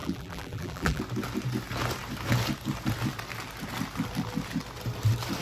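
Plastic courier mailer being torn open by hand, crinkling and ripping, with the loudest rips about a second in and around two and a half seconds in. A low pulsing of about six or seven beats a second runs underneath.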